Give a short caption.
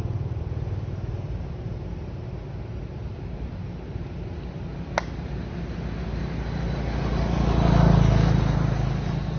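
Motor vehicles passing.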